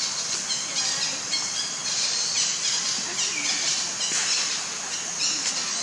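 Outdoor ambience: a faint steady hiss with scattered short, high bird chirps throughout.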